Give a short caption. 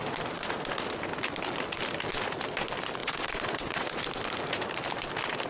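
Crackling fireplace fire.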